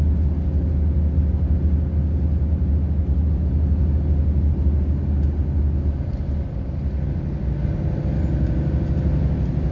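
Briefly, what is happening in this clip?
Cabin noise of a Volvo 8500 B12BLE bus at motorway speed: its straight-six diesel engine drones steadily under the rush of tyres on the road.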